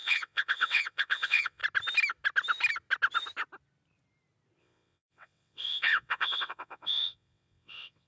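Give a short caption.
Grey francolin calling.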